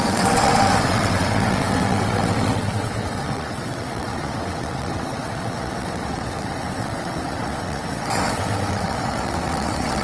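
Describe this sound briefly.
1981 International Harvester 1486 tractor's six-cylinder turbo diesel engine running as the tractor drives around.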